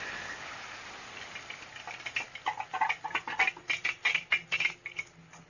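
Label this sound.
sizzling oil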